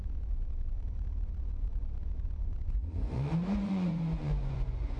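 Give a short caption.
Mitsubishi Lancer Evolution X's turbocharged 2.0-litre four-cylinder idling through its stock exhaust.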